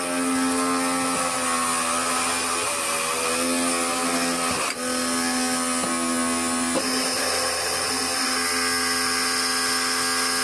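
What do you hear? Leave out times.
Small 12 V DC motor of a DIY mini drill press spinning a micro drill bit, giving a steady high whine.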